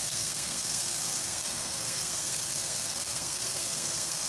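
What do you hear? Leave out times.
Rava- and rice-flour-coated fish shallow-frying in hot oil in a flat pan.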